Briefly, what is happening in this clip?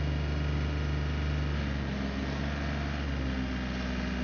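Yanmar EF393T four-wheel tractor's diesel engine running steadily under load as it pulls a rotary tiller through wet paddy mud, its pitch shifting to a new steady level a few times.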